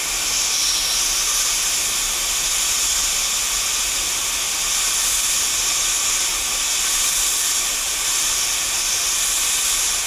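Hot-air rework station nozzle blowing a steady hiss of hot air onto a small six-pin chip, melting its solder to lift it off a circuit board. The hiss stops near the end.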